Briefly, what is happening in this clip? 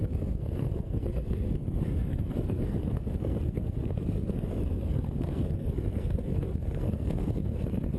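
Steady low rumble of wind rush and engine noise from a touring motorcycle cruising along an open road, picked up on the bike behind its windshield.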